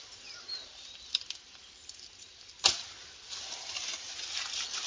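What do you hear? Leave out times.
Pomegranate tree leaves and twigs rustling as a pomegranate is twisted off its branch.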